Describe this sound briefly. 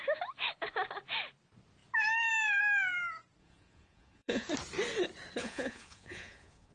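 Domestic cat meowing.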